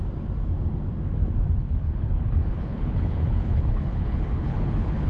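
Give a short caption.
Wind noise on the microphone of a car-mounted GoPro, over the steady road noise of the car driving.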